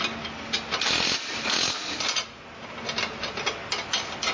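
Steel rod slid by hand through welded steel hinge brackets on a metal frame: a run of irregular metallic clinks and scrapes, two of them louder knocks about a second in and near the middle.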